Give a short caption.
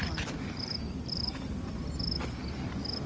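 An insect chirping.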